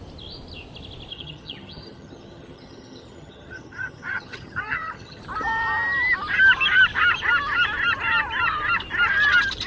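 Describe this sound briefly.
Ambient birdsong: faint, short bird calls and chirps repeating.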